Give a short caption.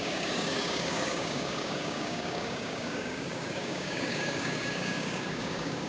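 Steady city traffic noise, with engines running, as a car pulls away and drives off down the road.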